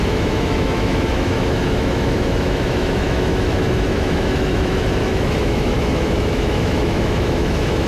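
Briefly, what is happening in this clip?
Ducati Panigale 1199's V-twin engine pulling hard at full throttle well above 200 km/h, with heavy wind rush, its pitch slowly rising.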